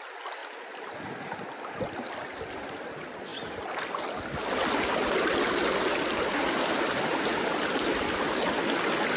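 Rushing water of a rocky trout creek, a steady hiss that gets louder about halfway through.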